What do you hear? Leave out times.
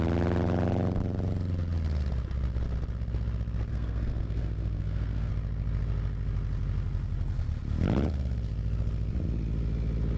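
Exhaust of a Subaru WRX STI's turbocharged flat-four through an ETS quiet non-resonated muffler, the engine speed rising and falling in long sweeps.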